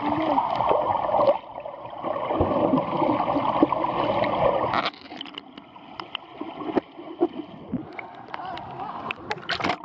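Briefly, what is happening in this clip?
Swimming-pool water picked up by a GoPro underwater.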